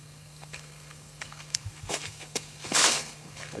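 A disc golfer's steps on a leaf-littered dirt tee as he throws a forehand drive. A few light footfalls come about two seconds in, then a short rustling whoosh, the loudest sound, about three seconds in.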